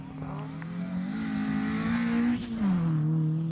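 Historic rally car engine revving up hard along the stage road, its note climbing, then dropping sharply about two and a half seconds in and running on at a steady lower pitch.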